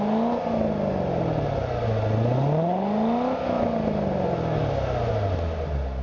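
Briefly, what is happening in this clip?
2016 Chevrolet Corvette Stingray Z51's 6.2-litre LT1 V8 idling.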